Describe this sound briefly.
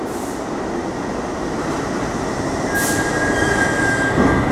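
New York City subway train of R62-series cars rumbling into the station and braking to a stop.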